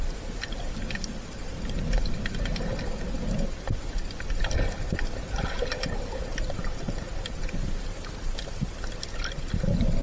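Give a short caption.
Underwater ambience picked up by a submerged camera.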